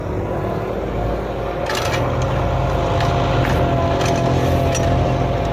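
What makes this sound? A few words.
range pole clamp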